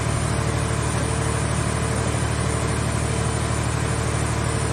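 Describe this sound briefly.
Portable car shell scrap baler's hydraulic power unit running steadily with a continuous low hum.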